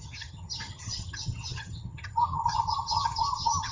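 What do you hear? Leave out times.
Yellow bittern nestlings giving rapid, high-pitched begging chirps as the adult feeds them at the nest.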